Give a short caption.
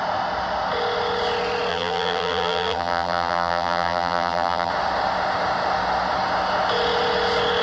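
Telephone ringback tone heard down a phone line.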